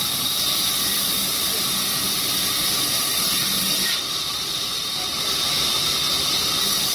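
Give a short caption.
Large vertical band saw ripping mahogany planks: a steady high whine over a loud hiss.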